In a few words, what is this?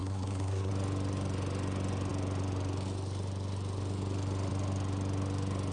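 lawn mower engine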